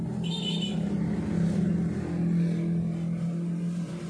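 An engine running with a steady hum that shifts slightly in pitch, with a short light metallic clink about half a second in.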